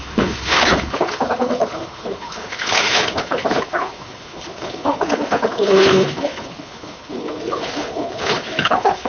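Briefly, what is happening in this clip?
Poultry calling in short repeated bursts, over the rustle of hay being pulled from a stall and tossed into a plastic wheelbarrow.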